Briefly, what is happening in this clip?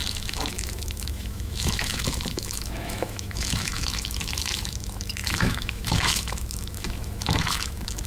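Chopsticks lifting and stirring sauce-coated Korean spicy mixed noodles on a ceramic plate, close-miked: wet squishing and dripping sounds, with a dozen or so sharp, irregular clicks.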